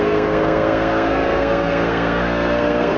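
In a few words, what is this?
race car engine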